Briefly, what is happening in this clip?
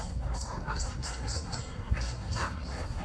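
Dogs play-wrestling, panting, with many short scattered dog noises over a steady low rumble.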